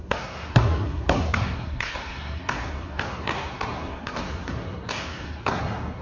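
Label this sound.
belt whipping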